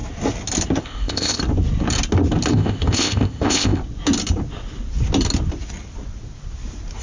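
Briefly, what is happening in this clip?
Hand ratchet with a 19 mm socket clicking in short, irregular strokes as it snugs down a seat-belt harness mounting bolt and lock nut.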